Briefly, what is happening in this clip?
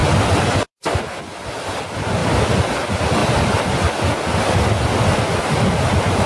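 A large waterfall pouring over a rock ledge: a steady, heavy rush of falling and churning water, with wind buffeting the microphone.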